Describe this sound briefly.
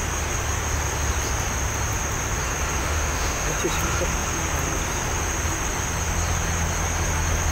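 Steady high-pitched insect drone.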